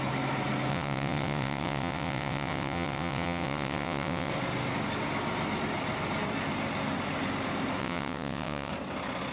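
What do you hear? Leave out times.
Three-axle tipper truck's diesel engine running steadily as the truck drives and manoeuvres.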